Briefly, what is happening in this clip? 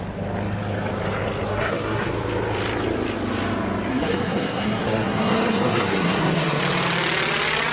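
Radial-engined North American T-28 Trojan propeller aircraft droning overhead.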